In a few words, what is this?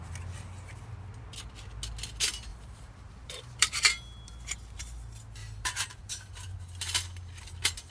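metal stove panels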